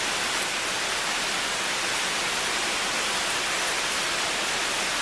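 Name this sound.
rain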